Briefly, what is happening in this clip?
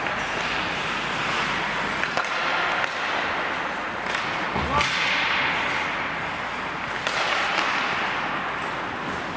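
Ice hockey skates scraping and carving across the ice, the hiss rising suddenly a few times as players push off and stop.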